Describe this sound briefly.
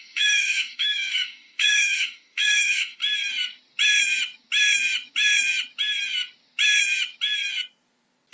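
An eagle calling.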